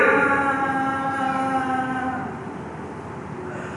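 A held chord of several steady notes swells in at the start and fades away over about two and a half seconds. A softer chord returns near the end.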